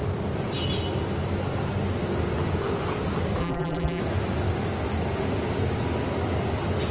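Steady rumble of road traffic passing below, with a low engine hum running under it.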